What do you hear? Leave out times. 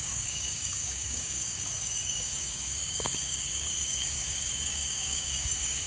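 Outdoor insect chorus: a steady high-pitched chirring with a repeating pulsed trill in its highest tones, over a low rumble, with a few faint ticks.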